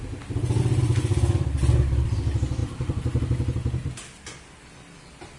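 An engine running with a rapid low pulse, which stops abruptly about four seconds in, followed by a couple of light clicks.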